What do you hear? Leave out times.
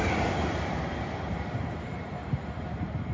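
A GWR Intercity Express Train (Class 800 family) passing at speed, with a loud rush of wheel and rail noise that fades steadily as it draws away.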